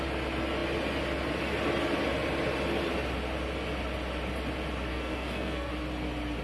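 Hino Dutro dump truck's diesel engine running steadily with road noise, heard from inside the cab while driving on a dirt road; a constant low drone with no change in pace.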